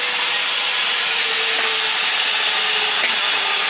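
Zip line trolley whirring along the steel cable as a rider speeds away, a faint whine slowly falling in pitch over a steady hiss. Two sharp clicks about halfway through and near the end.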